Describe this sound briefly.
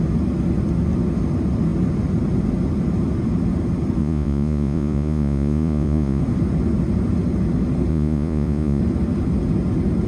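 Boeing 737-200's Pratt & Whitney JT8D turbofan engines and airflow heard from inside the cabin beside the wing, a loud, steady drone on approach with the flaps down.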